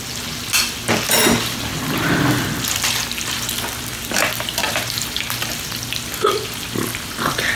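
Sliced meat sizzling on a tabletop Korean barbecue grill, a steady hiss, with a few sharp clicks of metal tongs against the grill and plates, the loudest about six seconds in.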